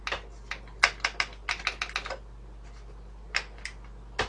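Front-panel push buttons of a Sony audio timer clicking as they are pressed. A quick run of about ten clicks comes in the first two and a half seconds, then three more spaced-out clicks near the end.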